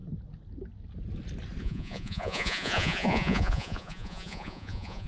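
Water splashing as a small bass is scooped into a landing net and lifted out, water streaming off the mesh. The splashing builds through the first half and is loudest about halfway through, then eases.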